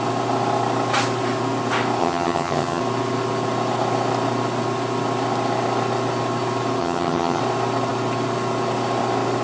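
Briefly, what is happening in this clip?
Milling machine running with a steady hum, with a few light clicks.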